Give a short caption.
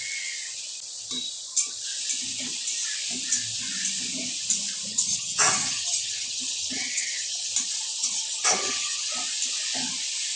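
Chopped onion sizzling steadily in hot oil in a kadai.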